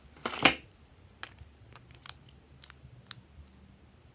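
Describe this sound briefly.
Cardboard lipstick boxes and cases being handled.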